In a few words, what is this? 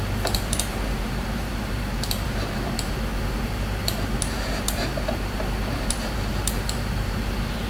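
computer mouse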